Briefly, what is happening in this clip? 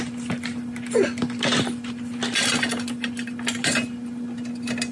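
Metal parts and hand tools clinking and knocking as a car's front wheel hub and brake dust shield are worked on and fitted back together, over a steady low hum.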